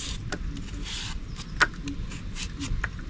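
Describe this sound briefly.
Repeated short scraping or rasping strokes, mixed with small clicks and knocks.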